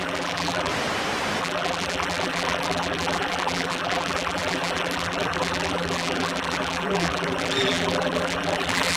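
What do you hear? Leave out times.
Steady, even hiss of outdoor forest ambience throughout.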